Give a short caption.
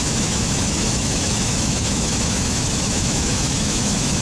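Steady rush of stream water cascading over rocks.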